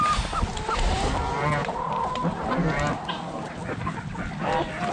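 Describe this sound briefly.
A flock of chickens feeding at close range.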